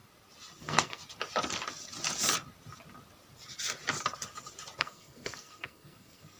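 Sheets of paper rustling and crackling in two short bursts, one about half a second in and one around the middle, as a handwritten page is taken away and the next sheet put in its place.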